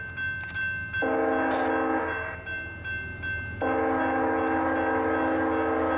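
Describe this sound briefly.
Union Pacific diesel locomotive's air horn sounding a chord in repeated long and short blasts for a road crossing: four long blasts and two short ones.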